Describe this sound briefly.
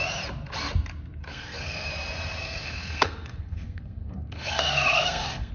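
An electric drill driving a quarter-20 tap through aluminum plate, run in about five separate trigger pulls.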